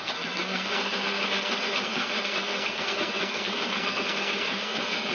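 Countertop blender on its liquefy setting, pureeing a jar of soft cooked apples. The motor starts just after the beginning and then runs steadily.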